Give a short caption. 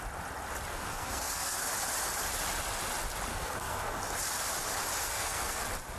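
Ocean waves washing in and out.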